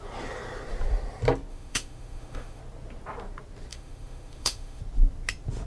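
Handling sounds on a tabletop: a brief rustle about half a second in, then a few sharp clicks and small knocks spread over the following seconds. The last clicks come as a folding utility knife is picked up.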